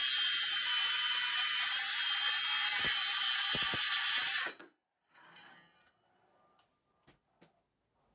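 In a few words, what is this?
circular saw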